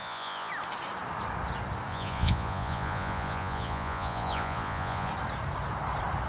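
Shepherd's whistle commands to a working sheepdog: three clear whistles that slide down in pitch, the first at the start, the second held briefly before falling, the third near the end. A single sharp click about two and a half seconds in, over a steady outdoor hiss.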